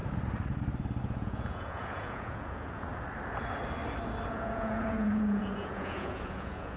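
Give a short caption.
Steady street traffic noise.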